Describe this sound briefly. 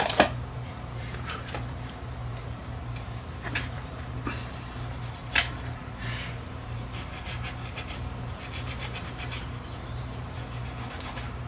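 Small clicks and scratching from hands working on a disassembled camcorder's circuit boards and connectors, over a steady low hum.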